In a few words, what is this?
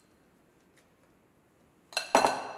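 spoon and bowl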